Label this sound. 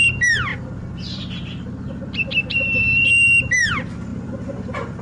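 songbird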